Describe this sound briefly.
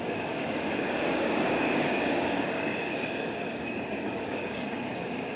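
Double-stack intermodal freight cars rolling past close by.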